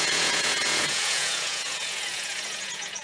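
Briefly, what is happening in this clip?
Handheld electric drill running at a steady high whine as it drills into a workpiece.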